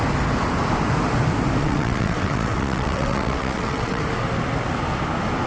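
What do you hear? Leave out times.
Diesel locomotive at the head of a passenger train approaching.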